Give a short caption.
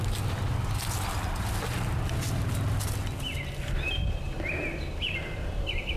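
Footsteps and rustling as people walk outdoors, over a low steady rumble.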